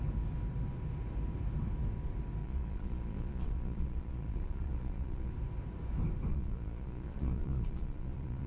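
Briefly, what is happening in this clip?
Toronto streetcar running on its rails, heard from inside the car: a steady low rumble with a constant high hum and scattered small clicks and rattles.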